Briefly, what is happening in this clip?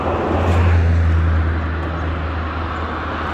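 Road traffic passing on a wet road: cars go by one after another, each a swell of tyre and engine noise that rises and fades.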